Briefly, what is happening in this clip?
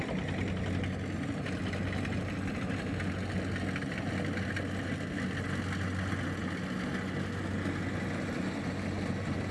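Kubota DC70 rice combine harvester running under load as it cuts and threshes rice.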